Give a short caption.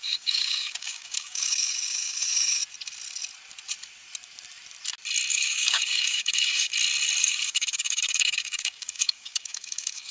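A metal hand file rasping back and forth on the wooden tote of an old hand plane, stripping the old finish. It comes as runs of hissy scraping strokes broken by short pauses.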